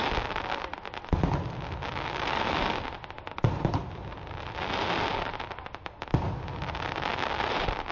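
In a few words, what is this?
fireworks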